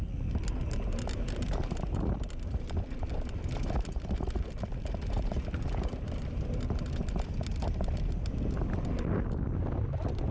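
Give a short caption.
Mountain bike descending a dirt trail at speed: tyres rolling over packed dirt and the bike's chain and parts rattling over bumps in dense clicks, under a continuous rumble of wind buffeting the action-camera microphone.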